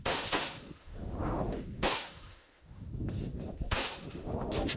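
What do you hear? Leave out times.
Semi-automatic pistol shots fired in quick pairs and short strings.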